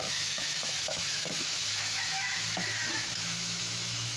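Kuhol (freshwater snails) in their shells sizzling as they are tipped into a hot wok, with a steady hiss and about eight sharp clicks as the shells hit the metal pan.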